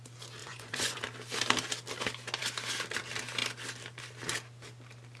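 Clear plastic binder pouch crinkling and rustling, irregularly, as it is handled and paper banknotes are slid into it.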